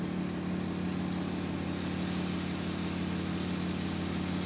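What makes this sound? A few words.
excavator engine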